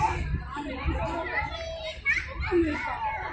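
Several children's voices calling and chattering at play, with high shouts that rise and fall in pitch.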